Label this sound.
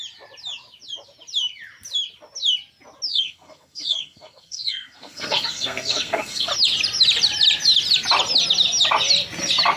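birds, firewood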